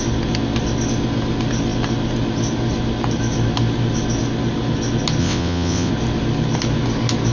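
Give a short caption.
Small plastic and metal smartphone parts clicking and tapping as a logic board and plastic pieces are handled and pressed into the phone's frame, over a steady low hum. The clicks are scattered and sharp.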